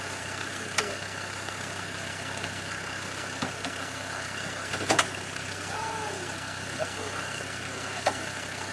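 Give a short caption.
Land Rover Discovery 2 Td5's five-cylinder turbodiesel idling steadily.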